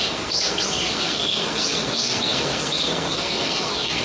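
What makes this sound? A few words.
bird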